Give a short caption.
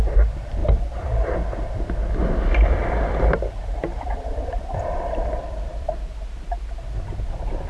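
Muffled underwater noise heard through a speargun-mounted camera: a low rumble of moving water with scattered clicks and knocks, swelling now and then as the diver swims.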